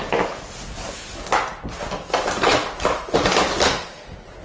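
Rummaging through empty toiletry containers: rustling and light knocks as bottles and tubes are handled and picked up, in a string of short, irregular noises.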